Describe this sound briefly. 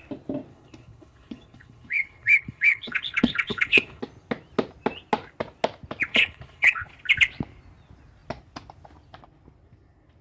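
A small songbird chirping: two quick runs of bright, rising chirps.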